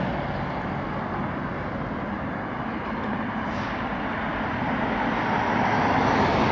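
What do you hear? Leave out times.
Road traffic passing: two vehicles go by, each swelling and fading.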